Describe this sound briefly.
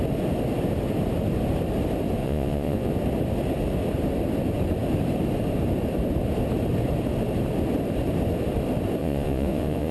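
Steady, loud rush of wind buffeting a GoPro mounted on a flying FPV wing.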